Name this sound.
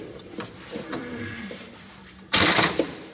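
impact wrench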